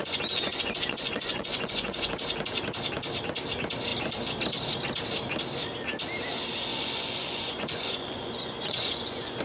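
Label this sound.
model engine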